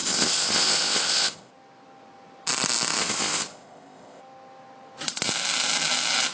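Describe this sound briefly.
Electric arc welding on steel.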